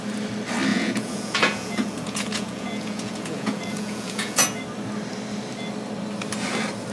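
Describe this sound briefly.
Surgical implant motor handpiece running slowly with a steady hum as it drives a dental implant into the jaw, with a few sharp clicks of instruments against it.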